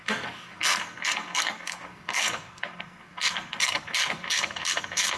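Small socket ratchet clicking in a series of short strokes as the MAP sensor bolt is run down into an aluminium spacer block. The strokes are spaced out at first, then come quicker, about three or four a second, after a short pause midway.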